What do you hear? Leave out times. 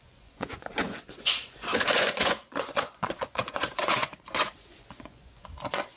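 Clicks and plastic rattles of a VHS cassette being taken out of its clamshell case and handled.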